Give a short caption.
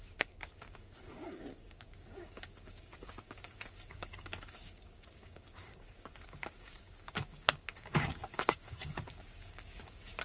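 Irregular light taps and clicks over a low steady rumble.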